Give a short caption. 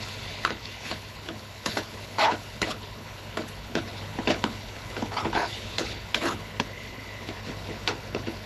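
Metal spoon stirring chicken mince and dill in a metal frying pan.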